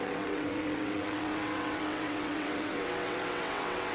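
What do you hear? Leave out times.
Roots-supercharged 572 cubic-inch big-block Chevy V8 running on an engine dyno at 6 psi of boost. It holds steady at about 1,500 rpm.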